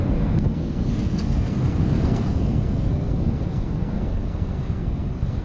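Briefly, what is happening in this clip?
Heavy storm surf breaking on the shore and washing up over the seafront walkway, a steady dense roar, with wind buffeting the microphone.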